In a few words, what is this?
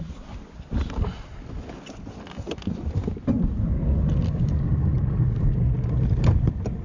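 outboard motor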